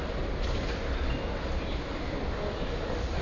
Xinpu Station, Banqiao District - walking into the MRT station
walking into the MRT station
Binaural recordings, Sony PCM D50
New Taipei City, Banqiao District, 東西向快速公路八里新店線